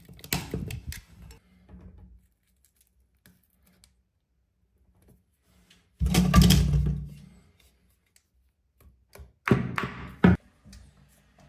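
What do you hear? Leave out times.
Hand-tool handling at a tile-to-shower-tray corner joint: short, irregular scraping, rubbing and knocking of a metal scraper on the acrylic tray and crumbled grout.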